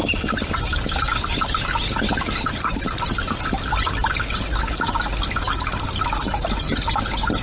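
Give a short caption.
Small birds singing in the woods, with bursts of rapid high trills and whistled phrases that come and go, over the steady trickle of a forest creek.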